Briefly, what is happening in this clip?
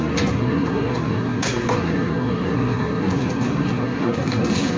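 Metal cooking utensil clicking against a pot while stirring noodles.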